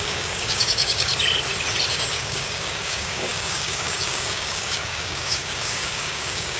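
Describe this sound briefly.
A large flock of common starlings chattering together at a roost, a dense, steady hiss of many overlapping calls.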